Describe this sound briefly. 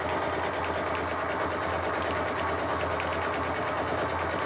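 Sieg SX2P mini mill running under load, its spinning cutter milling a block of aluminium with a steady motor hum and cutting chatter.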